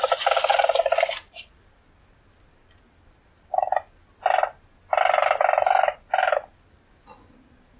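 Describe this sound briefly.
Weasel purring: bouts of rapid, pulsed trilling broken by short pauses.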